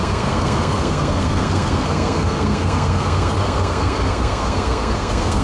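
Tram running along the track, heard from on board: a steady low rumble of wheels and motors with rolling noise and no sudden events.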